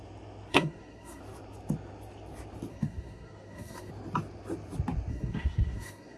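Hands pressing and smoothing black tape onto a tube: soft rubbing with a few light clicks and taps, the sharpest about half a second in, and a run of soft knocks around four and a half to five and a half seconds in.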